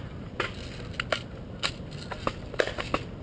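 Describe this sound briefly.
Sharp snaps and clicks of a Daisy BB gun being cocked and fired.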